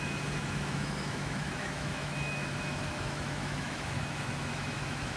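Steady low hum with a faint high-pitched whine over an even hiss, from aquarium pumps and filtration running.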